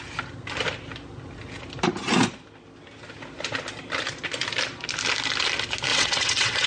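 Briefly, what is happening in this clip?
Pieces of fruit clicking and knocking as they drop into a plastic blender jar.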